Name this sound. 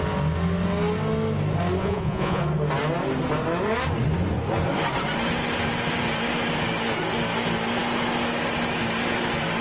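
race car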